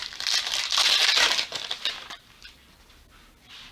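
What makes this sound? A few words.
card pack wrapper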